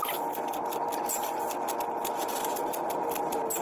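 Kitchen scissors snipping through fresh scallions: a run of short, crisp snips, with two louder cuts, one about a second in and one near the end.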